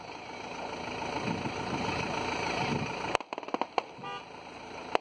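Fireworks going off: a steady rushing noise that grows louder for about three seconds and then cuts off abruptly. A quick run of sharp crackling pops follows, then a single louder crack near the end.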